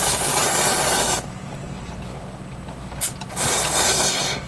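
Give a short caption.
Two long slurps of Shin Ramyun noodles.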